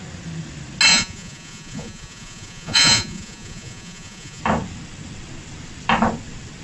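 A metal spoon clinking against a ceramic plate while fried dough rings are rolled in powdered sugar. There are two sharp clinks, about one and three seconds in, then two softer knocks near five and six seconds.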